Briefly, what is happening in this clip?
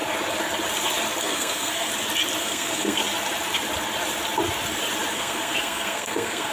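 Onions, tomatoes and green chillies sizzling in oil in a non-stick wok, with a few light knocks and scrapes of a wooden spoon stirring them.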